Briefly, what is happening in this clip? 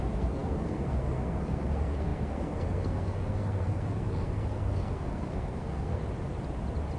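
Outdoor riverside ambience on a spring morning.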